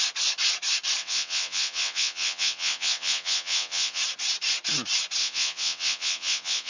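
180-grit sandpaper on a small hand block rasping back and forth over cured body filler on a car's wheel arch, in quick even strokes, about five a second. Light pressure only, with the filler sanding off easily.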